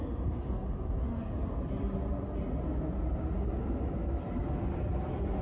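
Sydney Trains Tangara electric multiple unit approaching through the tunnel into an underground platform: a steady low rumble that grows louder, with two brief high squeaks.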